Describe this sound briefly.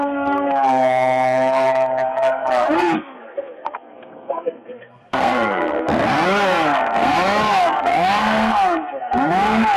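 Husqvarna 562 XP two-stroke chainsaw run at high revs through a timber block, its pitch repeatedly sagging and recovering as the chain bites into the cut.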